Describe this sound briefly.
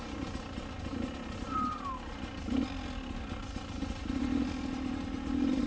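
Dirt bike engine revving in short throttle blips.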